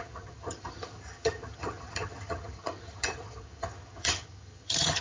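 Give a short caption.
A run of small, irregular clicks and taps.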